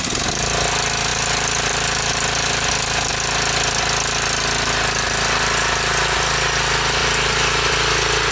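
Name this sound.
mower engine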